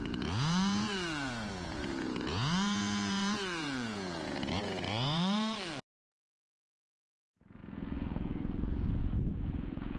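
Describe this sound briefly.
Two-stroke chainsaw cutting through the limbs of a felled conifer: revs climb and fall again and again with each cut, settling back to a steady idle between cuts.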